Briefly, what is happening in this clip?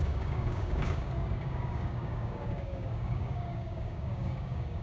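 Volvo B9TL double-deck bus riding, heard from inside the lower deck: the six-cylinder diesel's low rumble under road noise.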